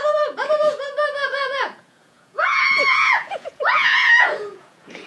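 A child laughing in rapid high-pitched bursts, then two short high squeals.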